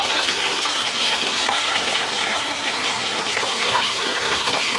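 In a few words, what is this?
running water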